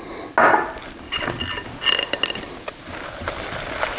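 A sharp knock with a short ring about half a second in, then a whisk clinking against a glass mixing bowl and scraping through thick beer batter.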